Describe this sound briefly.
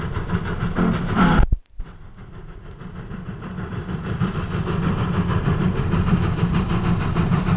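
Southern Pacific 4449 steam locomotive with the Freedom Train at night.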